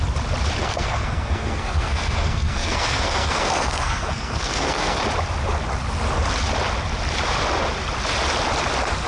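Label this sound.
sea waves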